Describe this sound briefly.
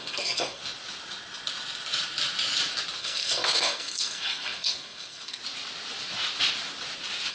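Scattered clicks, taps and clatter of tools and small hard objects being handled and set down on a workbench.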